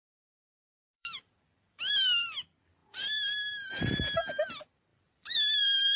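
A kitten meowing four times in a high voice: a short cry, a falling meow, then two long drawn-out meows.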